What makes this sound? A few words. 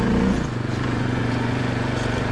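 ATV engine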